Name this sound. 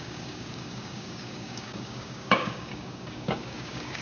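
frying pan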